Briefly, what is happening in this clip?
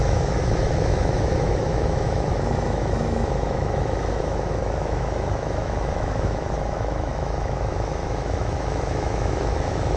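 Steady surf with a steady motor drone running under it, the kind a small fishing boat's outboard engine makes.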